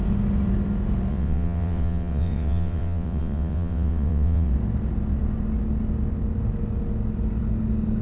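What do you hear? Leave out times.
Diesel freight locomotives running at a rail yard.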